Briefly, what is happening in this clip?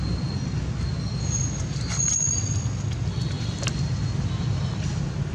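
Steady low outdoor rumble.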